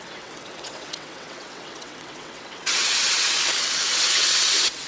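Curry sizzling in a hot pan on the stove. A soft sizzle gives way about three seconds in to a loud, even hiss that starts suddenly and cuts off about two seconds later.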